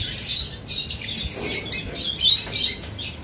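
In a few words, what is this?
lovebird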